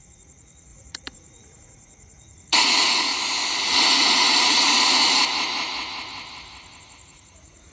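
FCD spirit box sweeping radio stations, hissing static through its speaker. Two quick clicks come about a second in, then a loud burst of static from about two and a half seconds in lasts nearly three seconds before it fades back to a low hiss.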